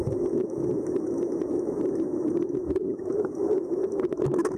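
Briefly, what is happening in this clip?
Muffled underwater noise picked up by a camera in a waterproof housing: a steady, dull rush with many scattered sharp clicks and knocks.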